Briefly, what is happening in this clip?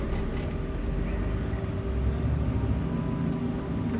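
Bus engine heard from inside the cab, pulling away from a stop and growing louder as it accelerates, over a steady cabin hum.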